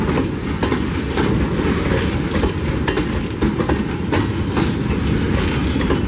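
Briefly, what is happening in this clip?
Loaded mineral hopper wagons of a long freight train rolling past close by: a steady, loud rumble of steel wheels on the rails.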